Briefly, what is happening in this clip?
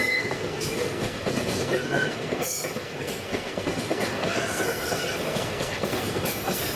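Container freight wagons rolling past close by: steady wheel-on-rail noise.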